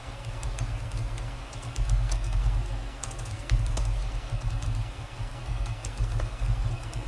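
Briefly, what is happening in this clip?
Typing on a computer keyboard: irregular runs of key clicks with short pauses between them, with dull low knocks under the keystrokes.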